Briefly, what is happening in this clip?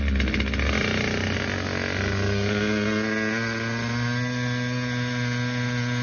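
Puch moped's tuned 70cc two-stroke engine on a dyno.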